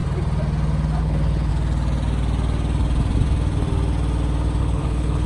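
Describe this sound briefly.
Harley-Davidson Milwaukee-Eight 114 V-twin engine of a 2020 FXDR idling steadily through its 2-into-1 exhaust.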